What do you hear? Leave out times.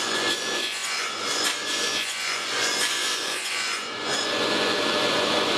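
Table saw cutting a series of shallow 3/8-inch-deep passes into a 3/4-inch pine strip, nibbling out the notch of a beehive entrance reducer.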